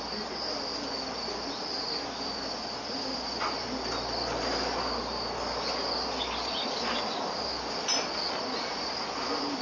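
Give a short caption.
Steady high-pitched chirring of insects, crickets by their sound, with a few light clicks and taps scattered over it.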